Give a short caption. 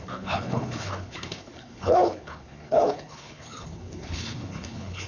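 Dogs barking.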